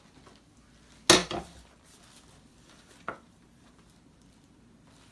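Office chair backrest being fitted onto the seat: one loud hard knock of the parts meeting about a second in, with a short rattle after it, and a smaller click a couple of seconds later.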